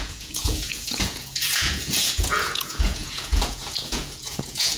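Paper envelopes being torn open and handled on a wooden table: short ripping and rustling bursts with irregular dull knocks against the tabletop.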